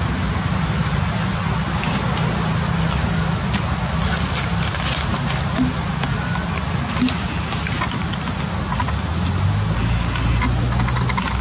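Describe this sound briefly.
Insects making a steady, high-pitched drone, one unbroken tone, over a low rumble.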